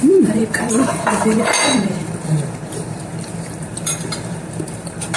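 Metal fork clinking and scraping against a ceramic bowl several times while eating salad, the sharpest clink about one and a half seconds in, with a short vocal sound from the eater near the start.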